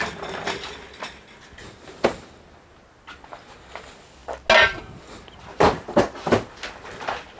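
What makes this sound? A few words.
clatter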